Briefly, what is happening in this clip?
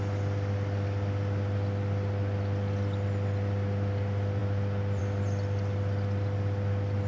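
Yagisawa hydroelectric power station running: a steady, unchanging low electrical hum with a stack of higher overtones above it, over a faint even hiss.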